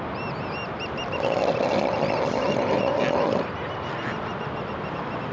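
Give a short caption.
Southern elephant seals calling in a breeding colony.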